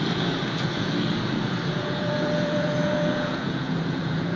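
Steady machine hum, with a faint thin whine that comes in about two seconds in, drops out, and returns near the end; a couple of light clicks in the first second.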